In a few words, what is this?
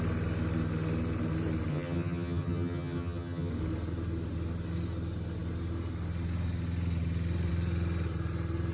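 lawn mower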